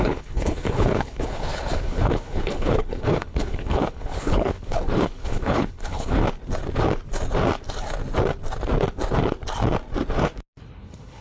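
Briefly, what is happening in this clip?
Crushed ice crunched between the teeth.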